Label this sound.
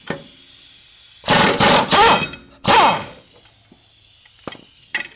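impact wrench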